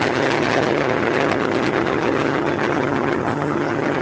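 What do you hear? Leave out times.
Paramotor engine and propeller running steadily at cruise, with heavy wind buffeting on the microphone.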